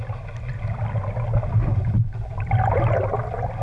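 Muffled water sloshing and gurgling around an underwater camera, getting louder past the halfway point, over a steady low hum from an idling boat engine.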